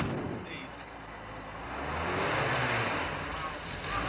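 A motor vehicle's engine running and revving, with a sharp knock shortly after the start and a second smaller one about a second in; the engine note dips, then climbs again in the second half.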